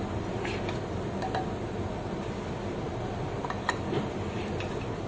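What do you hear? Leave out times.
Fried papdi set down one by one on a glass plate, giving a few faint, sharp taps and clinks.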